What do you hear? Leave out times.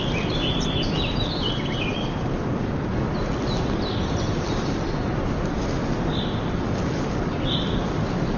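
Forest ambience: a steady background rush with birds chirping now and then, and footsteps on the trail.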